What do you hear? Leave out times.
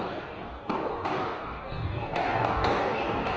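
Squash rally.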